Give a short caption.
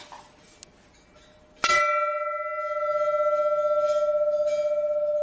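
Small carved brass temple bell (ghanta) lifted by its chain with light metallic clinks.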